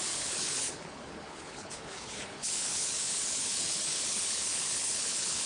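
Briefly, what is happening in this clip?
Air-fed gravity-feed paint spray gun hissing steadily as it sprays paint.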